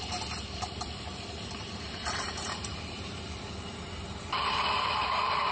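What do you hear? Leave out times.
Café espresso machine's steam wand hissing as milk is steamed.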